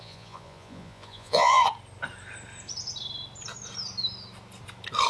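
A man coughing and gagging on a big spoonful of Marmite: one harsh cough about one and a half seconds in and another near the end. Faint high falling chirps come between them.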